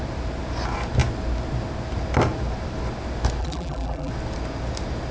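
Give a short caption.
A few sharp plastic clicks and knocks as a tablet's plastic back housing is handled and pressed onto its frame.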